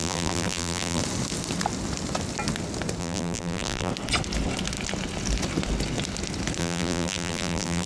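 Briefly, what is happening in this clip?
Wood campfire crackling with sharp pops, and a bass fillet with asparagus sizzling in a cast-iron skillet over the flames.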